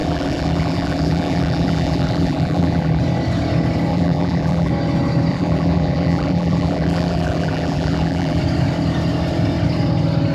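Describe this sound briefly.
Side-by-side UTV engine running as it drives, heard from the open cab, its pitch rising and falling a little with the throttle, with wind and road noise.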